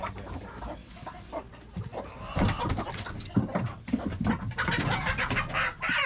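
Chickens clucking and squawking in a coop, louder and busier from about two and a half seconds in.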